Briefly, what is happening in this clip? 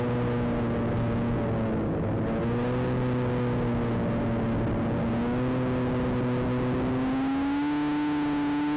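Outlaw 600 racing snowmobile's two-stroke engine running hard at high revs, very loud.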